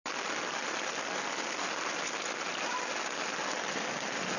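Heavy rain pouring down in a steady hiss, with many close drops ticking as they hit.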